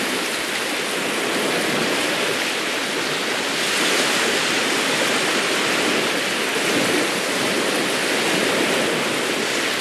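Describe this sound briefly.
Ocean surf on a beach.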